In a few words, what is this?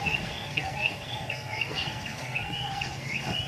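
bird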